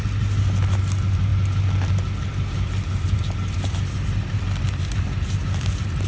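Steady low machine hum, like an engine or motor running nearby, with faint crackling and ticking as dry roots and potting soil are pulled apart by a gloved hand.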